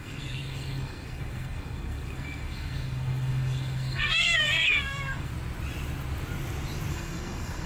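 A cat gives one loud, wavering cry about a second long, midway through, as the mother cat turns on her nursing kittens and swats at them.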